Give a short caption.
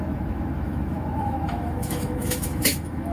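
Steady low background rumble and hum.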